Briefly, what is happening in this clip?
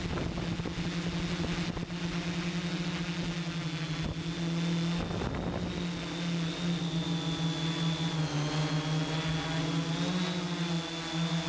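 Hexacopter's electric motors and propellers droning steadily in flight, with a thin high whine over the hum, heard from a camera mounted on the craft.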